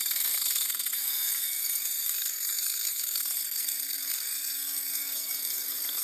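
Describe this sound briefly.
Angle grinder with a diamond disc running and cutting through ceramic wall tile: the motor starts suddenly.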